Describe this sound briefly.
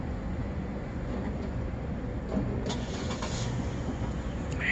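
Steady low rumble of street traffic outdoors.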